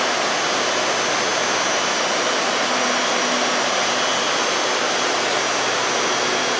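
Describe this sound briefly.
Steady hiss and hum of a Hitachi electric commuter train of the SRT Dark Red Line standing at the platform, with a low even hum and faint thin high whines running through the noise.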